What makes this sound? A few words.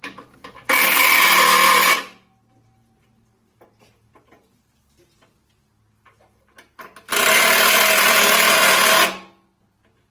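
power tool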